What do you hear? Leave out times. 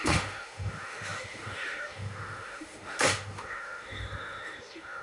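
Hand axe splitting firewood logs.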